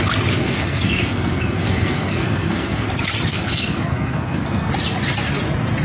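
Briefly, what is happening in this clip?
Live fish thrashing and splashing in a shallow steel bowl of water as they are handled by hand.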